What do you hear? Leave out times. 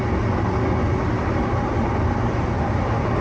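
Interior running noise of a JR East E233 series 2000-subseries electric commuter train travelling at steady speed: a continuous low rumble of wheels on rail.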